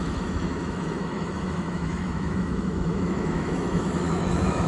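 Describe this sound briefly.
A fire engine and a car driving past on a wet road.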